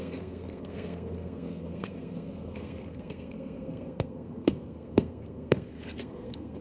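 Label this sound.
airplane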